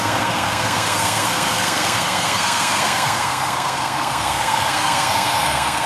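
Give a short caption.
Large-scale RC Bell 206 JetRanger model helicopter with a turbine engine hovering low, with steady rotor noise and a high turbine whine.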